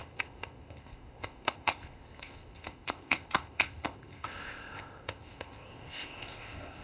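Foam ink dauber dabbed and rubbed along the edges of small cardstock pieces, with paper being handled: a scatter of light sharp taps, a quick run of louder ones around three to four seconds in, and soft rubbing and rustling between.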